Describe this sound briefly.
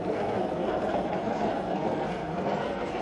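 Wheeled carry-on suitcase rolling across a hard tiled floor: a steady rumble that grows a little louder, over the murmur of a busy hall.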